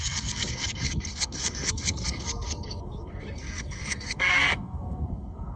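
Grey shrike nestlings give rapid, high, scratchy begging calls that die away about two and a half seconds in. Then, about four seconds in, the adult grey shrike gives one short, loud, harsh warning call, and the chicks fall still.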